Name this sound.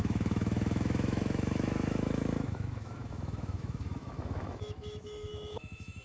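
motorcycle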